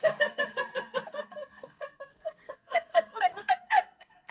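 People laughing: quick ha-ha-ha pulses at about five a second, with a second burst of laughter about three seconds in.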